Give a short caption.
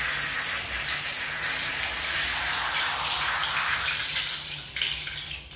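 Running water splashing on a foam vacuum-cleaner filter as it is rinsed and squeezed by hand.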